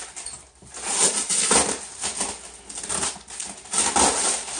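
Plastic wrapping and packing tape being torn and crinkled off a parcel, in repeated noisy rustling bursts, loudest in the first half and again near the end.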